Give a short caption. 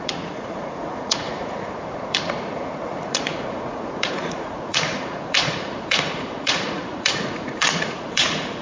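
Roller ski poles double-poling on asphalt.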